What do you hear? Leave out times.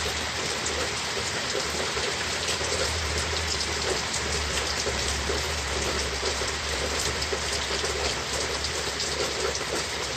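Heavy rain falling steadily, with a few louder single drops hitting close by.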